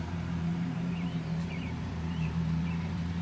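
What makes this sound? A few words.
motor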